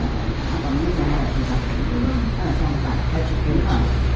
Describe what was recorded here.
in the station hall, Traffic Sound, Sony PCM D50+ Soundman OKM II